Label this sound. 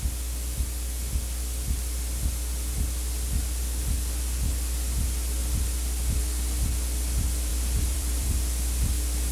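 electrical hum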